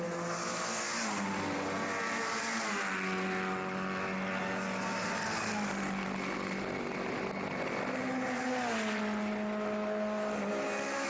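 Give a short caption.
Historic saloon racing cars passing one after another at racing speed, their engine notes repeatedly rising and falling in pitch.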